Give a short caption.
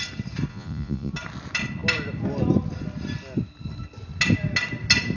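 People's voices talking, not close to the microphone.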